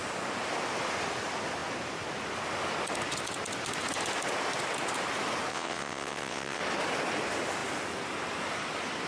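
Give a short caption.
Ocean surf breaking on a beach.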